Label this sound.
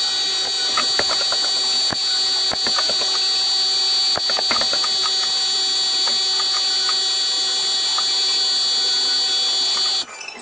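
machine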